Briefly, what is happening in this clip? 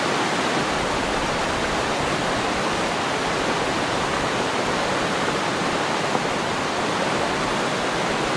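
Fast rocky stream rushing over stones, a steady, even sound of flowing water.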